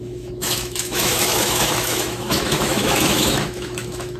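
Plastic packaging bag rustling and crinkling as it is handled, starting about half a second in.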